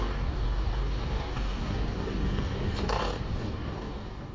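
Wind and road noise rumbling on the microphone of a road bike's camera while riding through traffic, with cars passing. A brief, louder burst of sound comes about three seconds in.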